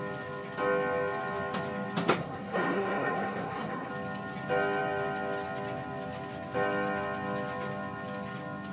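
Gustav Becker pendulum wall clock striking, four ringing strokes about two seconds apart, each dying away slowly over the steady tick of the movement. A sharp knock about two seconds in, the loudest moment, is the clock's glass case door being shut.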